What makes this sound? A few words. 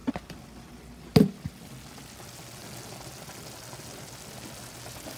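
frying food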